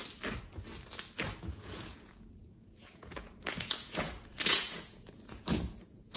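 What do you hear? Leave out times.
Hands squeezing, folding and poking a thick slime with small beads mixed in. The slime squelches and crackles with air pops as it is pressed.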